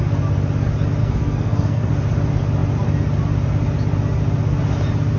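Steady interior running noise of a Great Western Railway Class 165 diesel multiple unit at speed: the underfloor diesel engine's constant drone over the rumble of the wheels on the rails.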